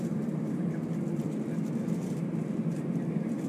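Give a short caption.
Steady low cabin rumble of an Airbus A320 airliner's jet engines at low power as it taxis, heard from inside the passenger cabin.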